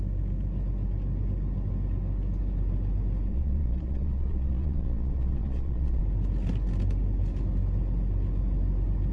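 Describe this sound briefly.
Peterbilt 389 semi truck's diesel engine running at low speed as the truck creeps along, a steady low drone heard from inside the cab, with a few faint clicks.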